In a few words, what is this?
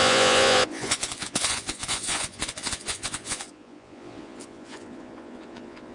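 MIG welder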